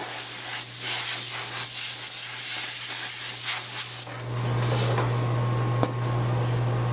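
Heat gun blowing hot air as a steady hiss for about four seconds, then switched off, followed by a couple of faint clicks. It is heating the iPad 3's frame to soften the adhesive so the leftover digitizer glass can be cleared out.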